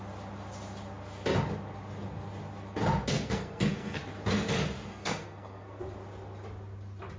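Metal baking tray slid into an electric oven and the oven door handled and shut: a series of sharp knocks and clanks from about one and a half seconds in until just past five seconds, over a steady low hum.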